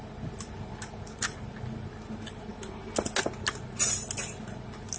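Small scattered plastic clicks and scrapes as a screwdriver pries at the locking clips of a laptop DVD drive's front faceplate, with a sharper click about three seconds in and a short scrape about a second later.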